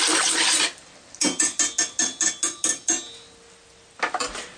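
Wire whisk beating a sauce in a stainless steel bowl, then about ten quick metallic clinks of the whisk against the bowl, about six a second, followed by a faint ring. A few softer clicks near the end as the whisk is laid down on the counter.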